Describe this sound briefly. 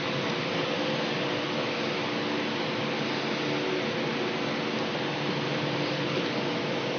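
Steady machine drone, a whooshing hum at a constant pitch.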